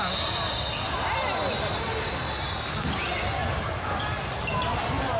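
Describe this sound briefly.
Basketball game in a large echoing hall: a ball bouncing on the hardwood court amid players' and spectators' voices calling out.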